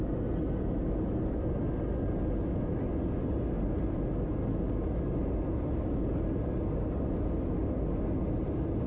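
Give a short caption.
Jet airliner cabin noise during the landing rollout: a loud steady roar of engines and rushing air heard through the fuselage.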